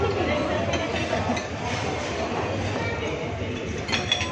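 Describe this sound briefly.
Forks and knives clinking against plates a few times, over people talking and chatting at the table.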